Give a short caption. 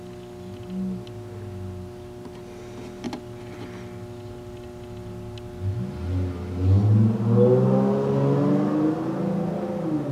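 Steady electrical hum with a couple of faint clicks as the controls of a CRT tester are set.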